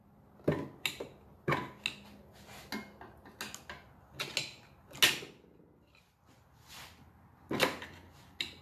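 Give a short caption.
Screwdriver prying and knocking at a water pump's metal housing, which is stuck on with silicone: about a dozen sharp, irregular clicks and clanks.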